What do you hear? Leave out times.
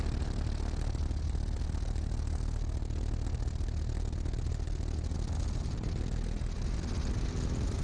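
Racing kart engine running hard at race pace, heard from a camera mounted on the kart, its pitch rising and falling as the kart slows for corners and accelerates out of them.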